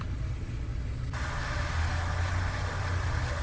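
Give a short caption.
Light clicks of thin metal wire being handled in a bench vise.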